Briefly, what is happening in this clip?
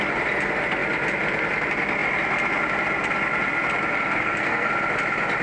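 ICHI N-50 rice polishing machine running steadily under load, rice passing through it and its flat-belt drive and pulley spinning, with an even, unchanging running sound.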